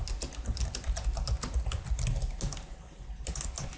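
Computer keyboard being typed on in quick runs of keystrokes, entering a short command at a terminal, over a low steady hum. The typing stops briefly near three seconds, then a few more keystrokes follow.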